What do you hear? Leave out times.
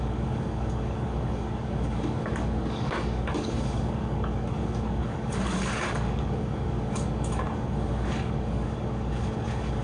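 Small aquarium air pump humming steadily under the fishbowl's airline.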